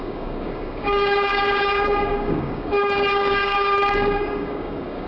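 Subway train horn sounding two long, steady blasts of about a second and a half each, a short gap between them, over the continuous rumble of the train running through the tunnel.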